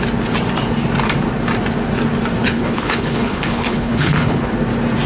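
Light clicks and taps of a screwdriver and small parts being handled on the circuit board of a Kenwood Chef mixer's motor assembly, with one louder knock about four seconds in, over a faint steady hum.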